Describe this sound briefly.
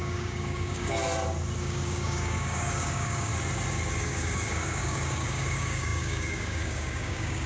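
Florida East Coast Railway diesel freight locomotives passing with a heavy engine rumble throughout, their air horns blowing for crossings.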